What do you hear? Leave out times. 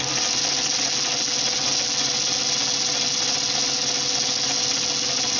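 Metal clicks and knocks as a spanner locks up the change-gear arm on a Myford ML7 lathe.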